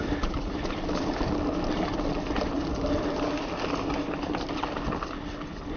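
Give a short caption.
Giant Fathom 2 mountain bike rolling along a dirt trail: steady tyre noise with many small clicks and rattles, over a steady low hum.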